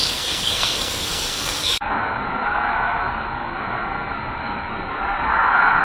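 Bitter gourd slices frying in hot ghee in a pan: a steady sizzle. It changes abruptly about one and a half seconds in and swells louder near the end.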